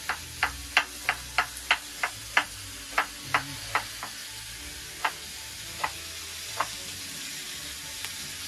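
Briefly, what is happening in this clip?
Chef's knife chopping an onion on a wooden cutting board.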